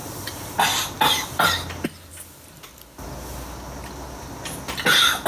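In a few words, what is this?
cough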